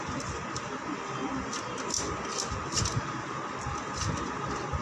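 A few light clicks and soft scrapes of a spoon taking butter and spreading it on bread slices on a steel plate, over a steady background hiss.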